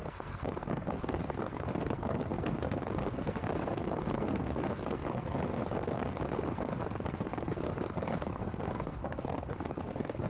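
Heavy rain pattering hard, a dense steady crackle that starts abruptly.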